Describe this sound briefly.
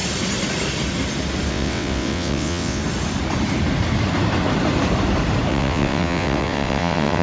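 Freight cars of a slow-moving train, mostly tank cars, rolling past on a curve: a steady noise of wheels on rail, with thin high-pitched wheel squeal coming and going.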